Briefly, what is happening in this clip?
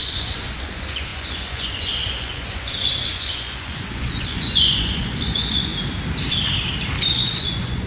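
Small songbirds singing faintly: a string of short high chirping phrases, one after another, over a low steady background hiss.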